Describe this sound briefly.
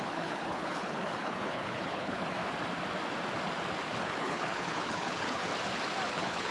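Creek water rushing steadily over rocks and small cascades.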